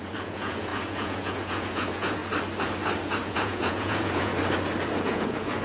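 Train running, its wheels clattering over the rails in a steady rhythm of about four or five beats a second over a low rumble; it starts suddenly.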